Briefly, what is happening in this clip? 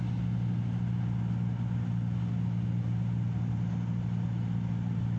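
A light aircraft's engine and propeller drone steadily, heard from inside the cabin.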